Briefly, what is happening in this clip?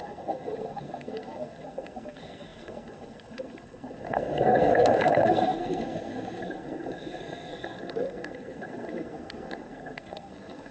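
Scuba diver's exhaled bubbles gurgling from the regulator, heard underwater.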